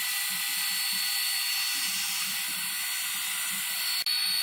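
Steam locomotive #1702 standing in steam, giving off a steady hiss with a thin high whistle-like tone over it. The sound drops out for an instant near the end.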